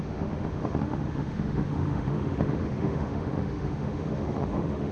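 Steady low roar of SpaceX Starship SN15's Raptor rocket engines burning during ascent.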